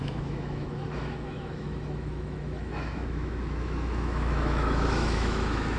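Motor vehicle traffic on the road, a steady low engine rumble that swells from about halfway through as a motorcycle approaches.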